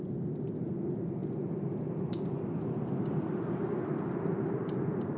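Blizzard wind ambience: a steady low rumble of wind with a hissing gust that swells in the middle and eases off, over scattered sharp crackles of a fireplace, one louder about two seconds in.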